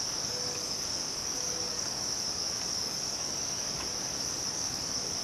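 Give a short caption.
Steady high-pitched drone of midsummer insects.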